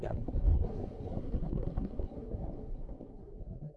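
Wind buffeting the camera microphone: a loud low rumble that eases off toward the end. A short spoken word comes near the start.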